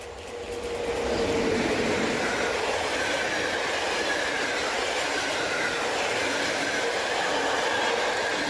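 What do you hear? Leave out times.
PKP class EP07 electric locomotive and its passenger coaches passing at speed, wheels running on the rails.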